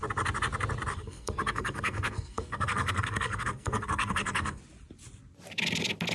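A coin scratching the coating off a California Lottery scratch-off ticket in about four bursts of strokes. After a short pause near the end, a louder, higher scratching starts.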